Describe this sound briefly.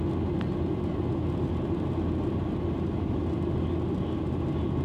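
Steady cabin noise inside a jet airliner in cruise: the even, low-pitched rush of the engines and airflow, with no change throughout.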